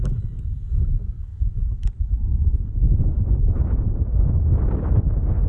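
Wind buffeting the microphone, a steady low rumble, with two sharp clicks in the first half and a louder rushing noise building from about halfway through.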